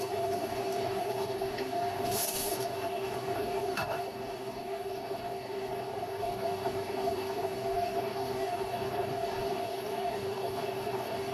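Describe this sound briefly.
Small metal lathe running with a steady motor hum while the turbine's main shaft is turned.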